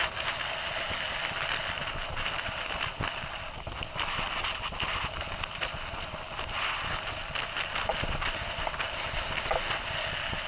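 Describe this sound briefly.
Mountain bike ridden fast down a dirt forest trail.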